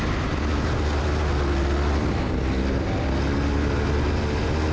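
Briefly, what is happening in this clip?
Go-kart engine running at race pace, rising in pitch each time it accelerates and dropping back as it slows, over and over, over a constant rushing noise.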